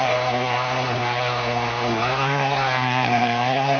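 Two-stroke chainsaw running at full throttle while its chain cuts through a log, its pitch wavering as it bogs in the cut.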